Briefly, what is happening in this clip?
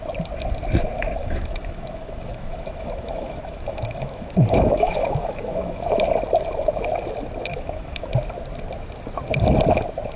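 Water sloshing and gurgling around a camera in the sea, heard muffled, over a steady hum. Several dull thumps come through.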